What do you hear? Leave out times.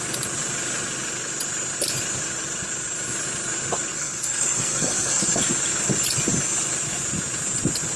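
Safari vehicle's engine running steadily.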